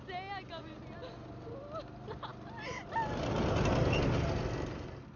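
Small go-kart engine running steadily under people's voices. Midway through, a loud rush of noise swells and fades over about two seconds.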